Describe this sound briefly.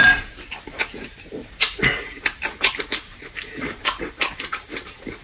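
A man chewing a steamed bun with wet lip-smacking, many short sharp clicks and smacks in quick succession.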